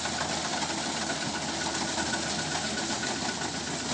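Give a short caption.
Kubota DC70 rice combine harvester running close by: its diesel engine and threshing machinery give a loud, steady machine drone.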